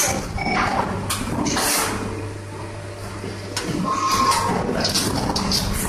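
USB data cable manufacturing press running with a steady low hum, while cables are handled on its steel die plate, giving short bursts of rattle and hiss, with a quieter stretch near the middle.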